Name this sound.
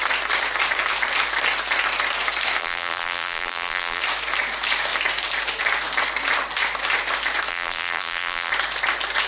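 applause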